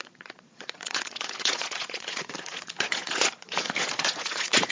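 A bag of Beyblade accessories being opened and its contents handled, making dense, rapid crinkling and crackling. There is a sharp click near the end.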